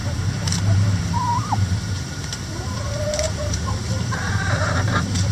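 Backyard hens clucking and giving short rising and falling calls, with a harsher, scratchy call about four and a half seconds in, a few sharp ticks as they peck at a hanging cabbage, and a low steady hum underneath.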